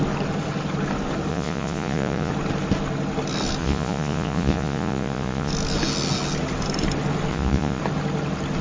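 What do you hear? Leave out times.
Outboard motor running steadily at trolling speed on a fishing boat, a low even hum.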